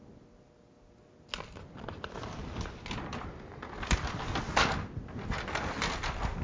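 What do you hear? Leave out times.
Release paper being peeled off a strip of self-adhered flashing membrane.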